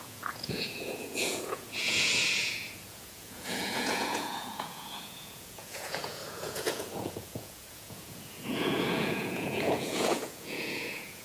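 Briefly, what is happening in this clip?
A woman's heavy breathing close to the microphone.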